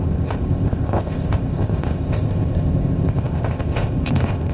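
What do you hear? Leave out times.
Intermodal freight train rolling past.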